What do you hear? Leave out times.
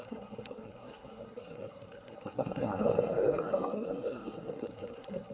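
Scuba regulator breathing heard underwater.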